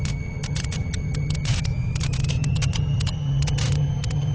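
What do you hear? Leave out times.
Cessna 172 Skyhawk's piston engine and propeller running steadily at low power as the plane taxis onto the runway for takeoff.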